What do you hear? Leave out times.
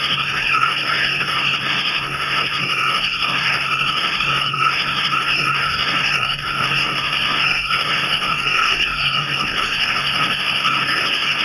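Dense night chorus of small frogs, banded bullfrogs and crickets, a steady unbroken mass of calling and chirping.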